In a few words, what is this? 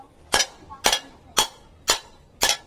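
hammer on anvil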